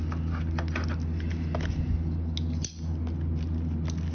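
Plastic shrink wrap crinkling and tearing as it is peeled off a trading card box, in scattered small crackles with one sharp click just before the 3-second mark, over a steady low hum.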